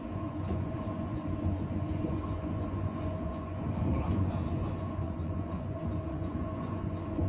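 Interior of a bus cruising at highway speed: steady engine drone and road rumble, with a constant hum.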